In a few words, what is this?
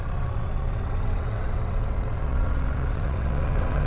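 motorcycle engine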